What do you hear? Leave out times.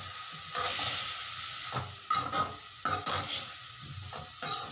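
Cauliflower florets frying in a pan, sizzling while a slotted spatula stirs and scrapes them in irregular strokes.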